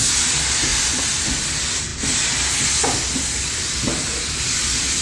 Sound effects > Objects / House appliances
MACHAppl-Samsung Galaxy Smartphone, MCU Wagner SteamCleaner, Cleaning Floor Nicholas Judy TDC
A Wagner SteamCleaner cleaning the floor.